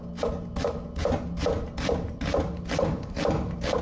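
A large chef's knife slicing through half an onion onto a wooden board: about ten even chops, roughly two and a half a second.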